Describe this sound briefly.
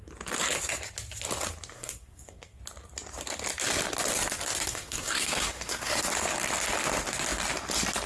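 Clear plastic jewellery packets crinkling as they are handled.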